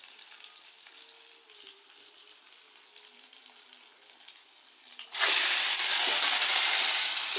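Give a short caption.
Frying in a kadhai: a faint sizzle.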